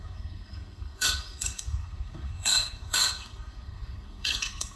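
Metal spoon clinking and scraping against a bowl as boiled peanuts and chopped vegetables are stirred together, in a series of short separate strokes.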